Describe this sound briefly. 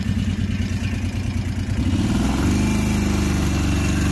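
Kawasaki Brute Force 750 ATV's V-twin engine running as the quad is ridden.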